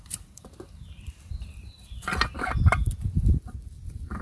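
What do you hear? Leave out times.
Metal tools and parts clinking and knocking in irregular clusters, with short ringing clinks, over a low steady hum.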